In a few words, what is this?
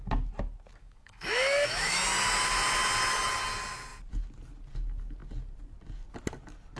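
cordless drill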